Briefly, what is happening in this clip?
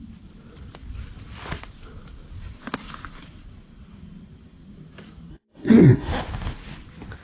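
Steady high-pitched buzzing of a summer insect chorus in woodland.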